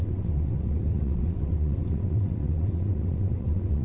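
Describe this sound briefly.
Cabin noise inside an Airbus A320-232 descending to land: the steady, loud low rumble of airflow and its IAE V2500 engines, with a faint steady whine over it.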